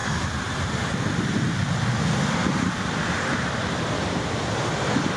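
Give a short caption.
Twin-engine jet airliner's engines at takeoff thrust during the takeoff roll.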